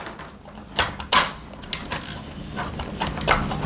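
Irregular sharp clicks and clacks of a threezero DLX Jetfire action figure's parts being handled and pushed together at the leg joint, about six in all, the loudest about one and a half seconds in.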